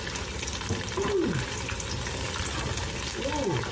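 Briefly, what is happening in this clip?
Chicken tacos frying in shallow oil in a skillet: a steady sizzle. A few short pitched sounds that swoop up and down come over it.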